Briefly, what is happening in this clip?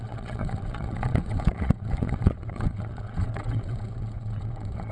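Mountain bike riding a rough dirt single track, heard from a camera mounted on the bike: a steady low rumble of tyres and wind on the microphone, with frequent clicks, knocks and rattles as the bike goes over bumps.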